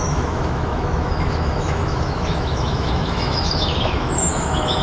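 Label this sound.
bird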